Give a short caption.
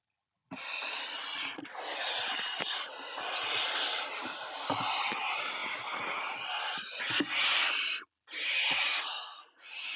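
Barn owl chicks hissing their rasping begging calls.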